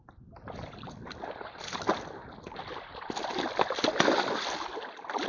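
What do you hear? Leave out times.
Shallow stream water splashing and sloshing as a hand scoop net is pushed through it by a wading fisher.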